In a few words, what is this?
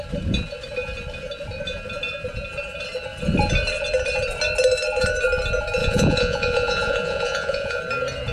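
livestock bell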